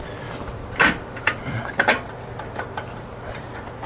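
A few sharp metal clinks, the loudest about a second in, as the exhaust head-pipe flanges are worked loose and down off the cylinder-head exhaust studs of a Harley Twin Cam.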